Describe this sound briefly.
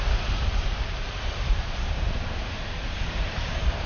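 Jet engines of a Boeing 737-900ER on final approach: a steady rushing jet noise over a deep rumble.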